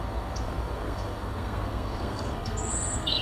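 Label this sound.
diesel locomotive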